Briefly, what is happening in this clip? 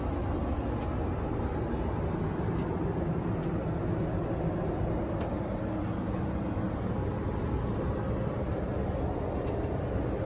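Steady cabin noise of a Boeing 737 MAX 8 in flight, a low rushing drone.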